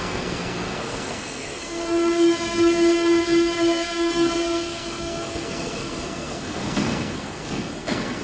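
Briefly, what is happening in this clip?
Berlin U-Bahn F-type train at a platform.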